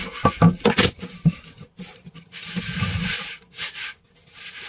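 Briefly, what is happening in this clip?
Dry natural raffia rustling and crackling in several bursts as hands gather and pull strands from the heap, with a few dull knocks on the tabletop.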